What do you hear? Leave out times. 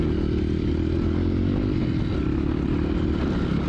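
Trail motorcycle engine running steadily while being ridden.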